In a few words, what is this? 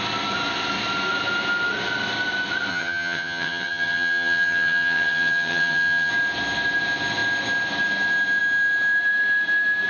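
blow molding machine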